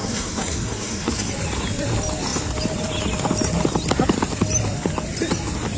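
Bare feet of several runners striking grass and packed dirt at a sprint, an uneven patter of footsteps that is busiest about three and a half seconds in.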